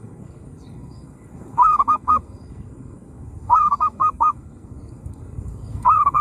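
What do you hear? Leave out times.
Zebra dove (perkutut) calling. It opens with a quick run of about seven short notes.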